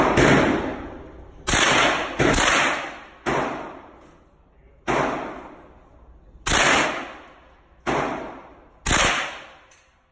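Gunshots on an indoor shooting range, about ten, irregularly spaced, some only half a second apart, each dying away in a long echo off the range walls.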